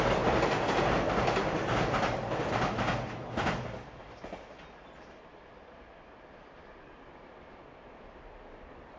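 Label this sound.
freight train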